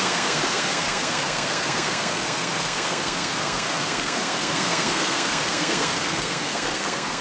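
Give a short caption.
Yoro Falls' water pouring down in a steady, loud rush.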